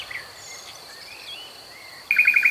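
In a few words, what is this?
bird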